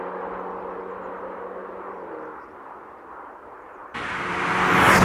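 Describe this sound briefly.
2022 Mini John Cooper Works' 2.0-litre turbocharged four-cylinder engine as the car drives past on a country road. Its steady note fades as it pulls away.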